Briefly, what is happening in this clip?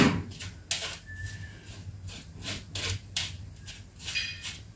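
Wooden spoon tapping and scraping inside a mesh sieve as icing sugar is sifted: many light clicks throughout.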